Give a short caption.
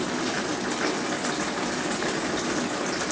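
Pot of mini cucumbers simmering in their cooking liquid on a gas stove, a faint steady bubbling.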